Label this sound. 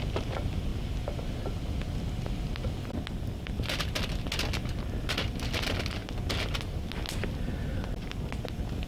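aluminium foil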